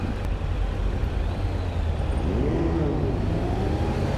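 A sport motorcycle riding in city traffic, picked up by a helmet microphone: a steady loud rumble of wind and engine, with an engine note that rises and falls about three seconds in.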